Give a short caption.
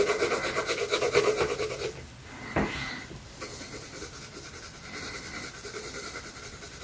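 Colored pencil shading on sketchbook paper: faint, rapid back-and-forth scratching in several stretches, with a few light taps in between.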